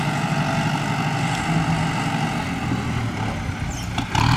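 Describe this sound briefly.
Kubota tractor's diesel engine working under load as it pushes loose soil with its front blade, the engine note rising and falling as it works. A few sharp clanks come from the tractor and its implements.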